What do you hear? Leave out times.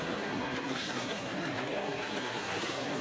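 Railroad cars rolling past at a steady speed, steel wheels on the rails making a loud, even rush.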